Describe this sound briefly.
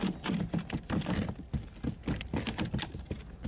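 Halibut just landed on a plastic kayak, flopping against the hull.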